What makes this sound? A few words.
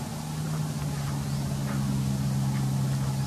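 engine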